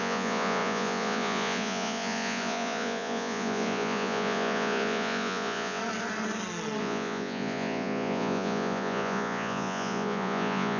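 A pack of four-cylinder amateur stock cars running laps on a dirt oval, several engines revving at once. The pitch of a single car drops sharply twice, about six and a half and ten and a half seconds in.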